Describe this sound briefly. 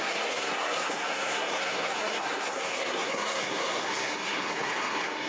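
Airbus A320 jet engines passing overhead and climbing away: a steady roar with a high whine that falls slowly in pitch as the airliner moves off.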